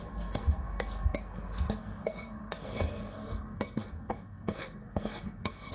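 Utensil scraping and knocking against a frying pan as stir-fried pak choi and minced meat is tipped out into a glass bowl: a run of irregular clicks and scrapes, a few each second.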